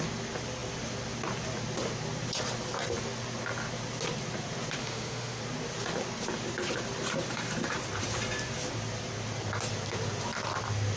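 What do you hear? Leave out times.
Irregular clicks, taps and rustles of a power adapter brick and its cables being lifted out of a cardboard box and set down on a plastic projector casing, over a steady low hum.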